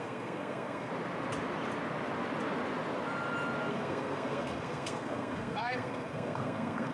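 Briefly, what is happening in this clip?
Outdoor tennis court ambience: faint, distant voices over a steady background hiss, with scattered sharp clicks.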